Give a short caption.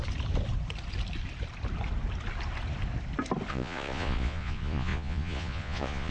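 Wind buffeting the microphone, with water washing against jetty rocks and a few sharp clicks.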